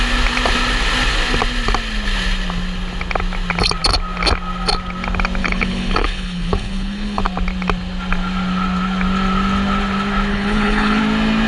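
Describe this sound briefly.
Car engine heard from inside a stripped track car's cabin, driven hard around a circuit. Its pitch climbs slowly and drops suddenly a few times, with a low rumble, road and wind noise, and a few sharp knocks.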